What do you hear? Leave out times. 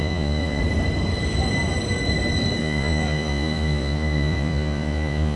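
Articulated modern trams rolling past on grassed track, making a steady low rumble of wheels and running gear. A steady high whine runs over the rumble.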